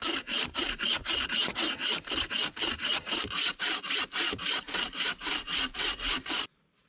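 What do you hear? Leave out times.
Bucksaw cutting dead softwood in two long bouts of fast, even back-and-forth strokes. Scattered sharp knocks and cracks of wood come between and after the bouts.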